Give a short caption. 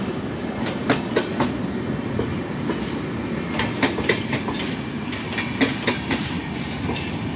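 LHB passenger coaches rolling slowly past: a steady rumble with irregular clicks as the wheels run over rail joints and points, and brief high squeals now and then.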